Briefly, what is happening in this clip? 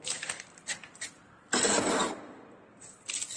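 Metal spoon scraping packed freezer frost off the freezer's floor and walls, in a run of rough scraping strokes.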